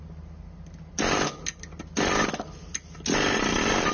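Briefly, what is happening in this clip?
Pneumatic air chisel hammering out the rivets that hold the lining on a drum brake shoe, running in many short bursts with brief pauses between.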